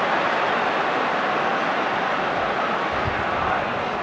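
Stadium football crowd noise, a steady, even wash of many voices with no single sound standing out.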